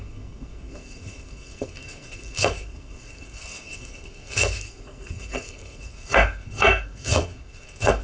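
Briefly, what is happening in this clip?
Kitchen knife chopping fresh green herbs on a wooden cutting board.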